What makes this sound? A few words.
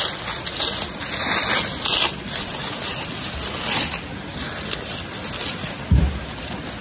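leaves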